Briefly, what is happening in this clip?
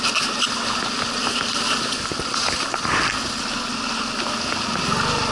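Outboard boat motor running at low revs, its pitch wavering.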